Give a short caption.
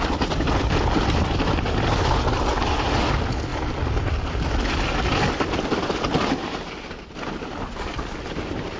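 Mountain bike descending a steep rocky trail: tyres crunching over loose stones and gravel, with the bike rattling and clattering over rocks.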